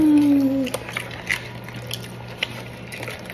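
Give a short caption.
Close-up eating sounds: chewing, lip smacks and small wet clicks from eating fish and plantain by hand.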